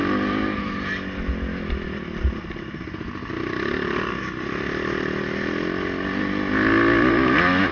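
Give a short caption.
Honda CRF150R's four-stroke single-cylinder engine revving up and backing off over and over as the dirt bike is ridden round a motocross track.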